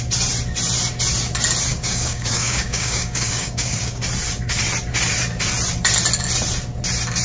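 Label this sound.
spray can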